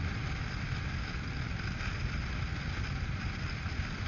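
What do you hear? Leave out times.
Honda NC700X motorcycle's parallel-twin engine running at road speed, with wind rushing over the microphone.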